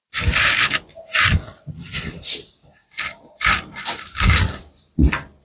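Irregular bursts of scraping and rubbing over about five seconds, with three short knocks. The last and sharpest knock comes about four and a half seconds in.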